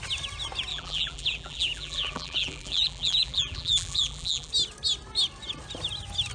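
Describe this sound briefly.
Ducklings peeping.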